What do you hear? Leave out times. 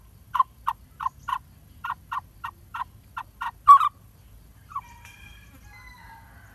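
Lineated barbet nestling calling from its tree-hole nest while it waits to be fed. A loud, fast run of sharp repeated notes opens the clip, and shorter runs and single notes follow on and off.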